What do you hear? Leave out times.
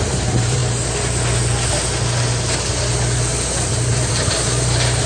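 Wind buffeting the microphone over a steady low mechanical hum.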